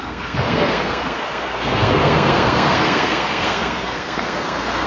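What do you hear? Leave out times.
Sea waves breaking and washing on the shore in slow surges that swell and fall away.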